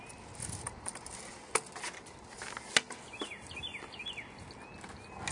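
Ramrod packing wadding and BBs down a homemade airsoft cannon tube, with handling of the tube: a few scattered sharp clicks and knocks, the sharpest about three seconds in. Small birds chirp briefly past the middle.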